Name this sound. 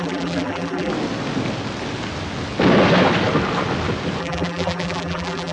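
thunderstorm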